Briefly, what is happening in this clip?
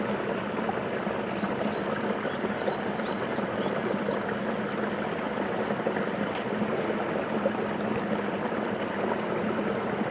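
Steady rush of flowing water, like a stream running.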